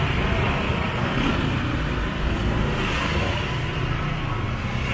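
Street traffic: a steady low engine rumble from passing and idling vehicles, with the general noise of a busy city street.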